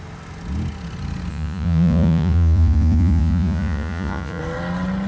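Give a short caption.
Porsche 911 flat-six engines as cars pull away one after another.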